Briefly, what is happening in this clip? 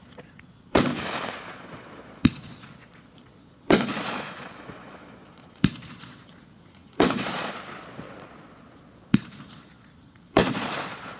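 A Nishiki Willow consumer firework cake firing.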